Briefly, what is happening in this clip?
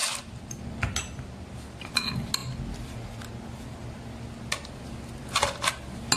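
Spoon and ingredients clinking and knocking against a glass blender jug.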